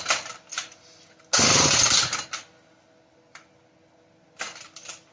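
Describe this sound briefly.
Two-stroke chainsaw being pull-started.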